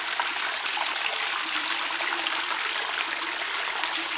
Blatno, Czechia - Bílina
Walking towards the source of the Bilina river. Binaural recording, soundman, zoom H2n
4 August, ~12:00